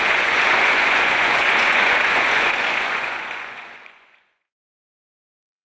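Audience applauding, fading out from about two and a half seconds in and cut to silence about a second and a half later.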